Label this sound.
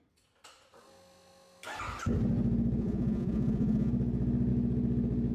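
motorcycle engine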